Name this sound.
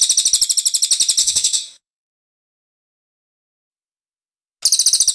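crested jay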